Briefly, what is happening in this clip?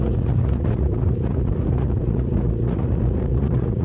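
Motorcycle engine running at a steady cruise over wind noise on the microphone.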